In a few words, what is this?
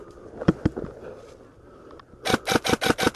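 airsoft gun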